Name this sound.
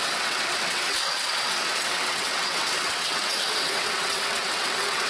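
machinery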